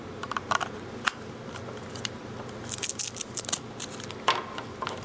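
Handling noise of a USB cable and a small plastic relay box: scattered short plastic clicks as the plug is pushed into the port, and rustling of the coiled cable, densest about two and a half seconds in.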